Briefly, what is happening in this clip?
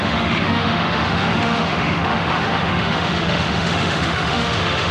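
Y class diesel-electric locomotive Y159's six-cylinder EMD 645-E engine running steadily as the locomotive draws nearer, growing gradually louder.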